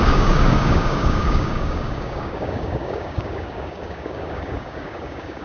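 Steady rushing noise with a faint high whine, fading down about one and a half seconds in to a much quieter, even outdoor background.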